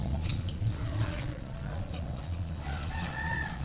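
A rooster crowing faintly, with a drawn-out held call about two and a half seconds in, over a low steady hum and a few soft clicks.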